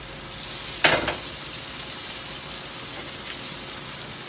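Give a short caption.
Melted butter sizzling faintly in a hot frying pan, a soft, even hiss.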